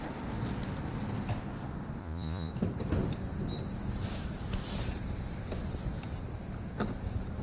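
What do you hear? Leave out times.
BMW F800ST's parallel-twin engine running steadily, picked up by a recorder on the seat, with occasional sharp clicks over it.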